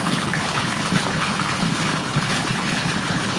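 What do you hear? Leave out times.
Dry leaves, twigs and grass rustling and crackling as hands rummage through forest-floor litter.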